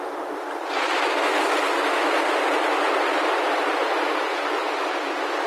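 Sea waves washing on the shore: a wave surges in about a second in, is loudest around two seconds, then slowly eases off as it drains away.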